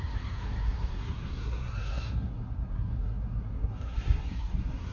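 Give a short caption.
FPV quadcopter's brushless motors whining.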